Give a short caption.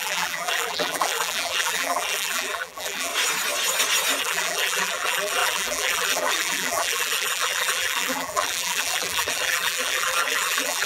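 Metal ladle stirring energy drink as it boils down to sugar syrup in an aluminium pot, scraping and clinking against the pot over the bubbling liquid.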